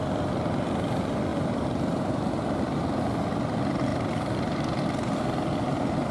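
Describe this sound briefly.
Heavy engines of wooden fishing boats running hard as they drive out through the surf, a steady low drone.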